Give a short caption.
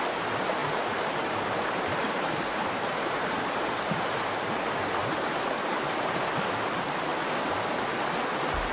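The Virgin River rushing and babbling over rocks in shallow riffles, a steady rush of water.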